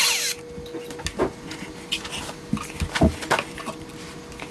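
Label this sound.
cordless drill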